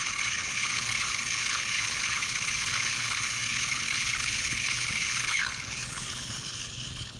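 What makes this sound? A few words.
toy train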